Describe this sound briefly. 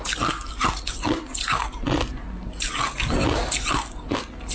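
Matcha-dusted ice blocks being bitten and chewed.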